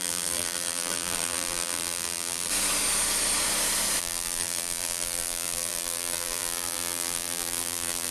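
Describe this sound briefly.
Super Stock pulling tractor's turbocharged diesel engine running at full power as it drags the pulling sled.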